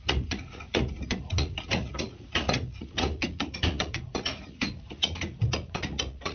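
Hand scrapers raking old caulking out of the plank seams of a wooden fishing boat's hull: a dense run of rapid, irregular scraping clicks.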